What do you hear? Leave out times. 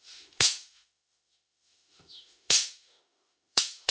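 An electric fly-swatter racket zapping a fly caught in its mesh: about seven loud, sharp snapping cracks at irregular intervals, as the charged grid arcs through the insect.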